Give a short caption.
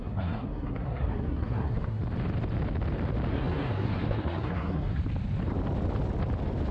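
Wind rushing over the microphone of a camera on a moving motorcycle, mixed with the bike's engine and road noise.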